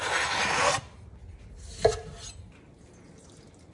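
Knife blade scraping diced jalapeños across a plastic cutting board into a bowl, a rasping slide of about a second. A single knock follows about two seconds in.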